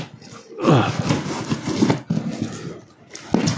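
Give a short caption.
Kitchen knife sawing and slicing through layers of plastic packing tape and duct tape on a cardboard shipping box.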